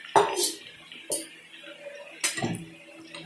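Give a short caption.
Steel spoon knocking and scraping against a steel bowl as crumbly ground muthiya is tipped in and stirred: a few separate clinks and scrapes.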